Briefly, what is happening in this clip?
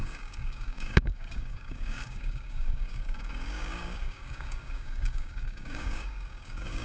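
Enduro motorcycle engine heard from on board, revs rising and falling as the rider opens and closes the throttle over a rough dirt trail. Sharp knocks and clatter come now and then as the bike hits bumps.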